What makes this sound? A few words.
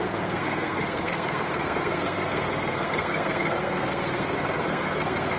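tractor engine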